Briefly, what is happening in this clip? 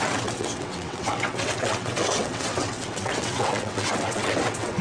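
A Boxer and a Pomeranian puppy play-fighting over a small toy.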